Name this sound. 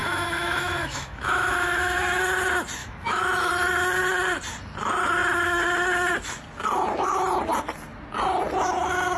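dog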